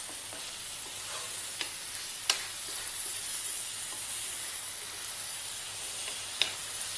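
Chopped tomatoes, onion and garlic sizzling gently in a frying pan as they cook down, stirred with a wooden spatula. The spatula knocks sharply against the pan twice, about two seconds in and again near the end.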